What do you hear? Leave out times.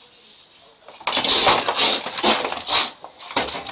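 A cat and a rat scuffling.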